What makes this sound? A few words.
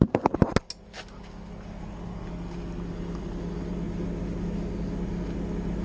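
machine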